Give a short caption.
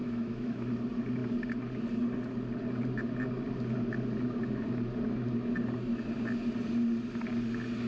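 Steady droning hum and rumble of a bicycle being ridden along a paved path, with scattered light ticks.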